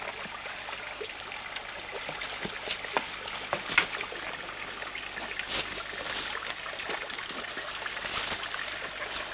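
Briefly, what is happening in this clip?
Small stream trickling and running over stones, a steady hiss of water, with a few brief clicks now and then.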